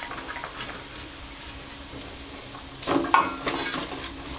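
Diced carrots and onions sizzling in oil in a kadai, with a few light clicks of a wooden spatula against a steel plate as the last carrots are scraped in. About three seconds in, louder stirring strokes of the spatula scraping through the vegetables in the pan begin.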